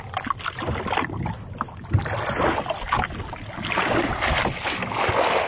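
Sea water splashing and lapping against the side of a small boat, with wind buffeting the microphone. It begins with scattered small splashes, and a rushing sound swells in the second half.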